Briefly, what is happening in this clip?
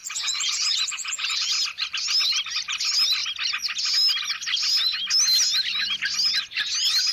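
Dense, loud chorus of many small songbirds chirping and whistling over one another without a break, a bird-lure (pikat) recording made to call small birds in, with bulbul calls such as yellow-vented bulbul (trucuk) and sooty-headed bulbul (kutilang) in the mix.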